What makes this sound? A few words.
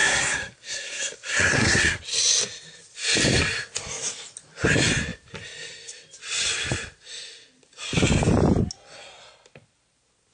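breathing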